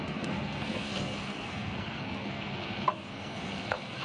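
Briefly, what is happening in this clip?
Bread slice frying in butter in a nonstick pan, sizzling steadily, with a few sharp knocks of a wooden spatula as it presses and turns the slice.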